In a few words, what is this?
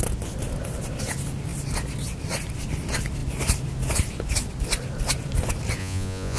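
hands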